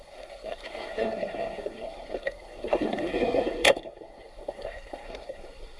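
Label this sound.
water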